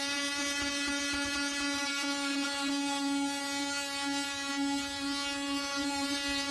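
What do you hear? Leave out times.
DeWalt cordless brushless triangular-pad sander running steadily against the painted steel side panel of a van, sanding down a dent: a loud, even buzzing hum.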